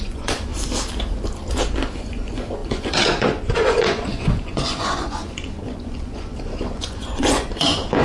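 Mukbang eating sounds: chewing and slurping of Chapagetti black-bean noodles and fried gyoza dumplings, with chopsticks and a wooden spoon clicking against the pan and bowls. A sharp click stands out about seven and a half seconds in.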